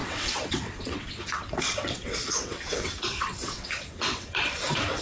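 Spoons tapping and scraping against ceramic bowls while curry and rice are scooped up and eaten, in scattered short clicks with soft eating sounds between them.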